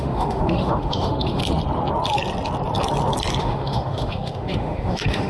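Raindrops ticking irregularly on the action camera, heard through its internal mic over a steady low rumble of wind and road noise from a motorcycle riding on a wet road in heavy rain.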